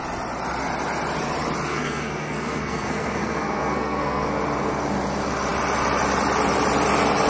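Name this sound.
bulldozer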